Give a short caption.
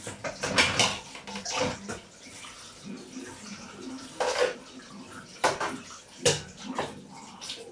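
Raw chicken pieces being put into a cooking pot: a string of short wet splats and knocks at irregular intervals.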